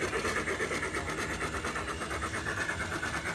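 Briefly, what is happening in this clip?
Garden-scale model trains running on outdoor track: a steady, continuous rolling and motor noise with a low rumble underneath.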